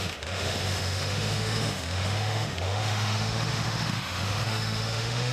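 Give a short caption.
Stihl FS460 brush cutter's two-stroke engine running at high revs, its 3 mm nylon line cutting through dead grass.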